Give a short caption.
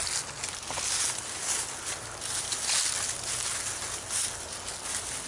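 Footsteps running through dry fallen leaves: a dense, continuous crunching and rustling.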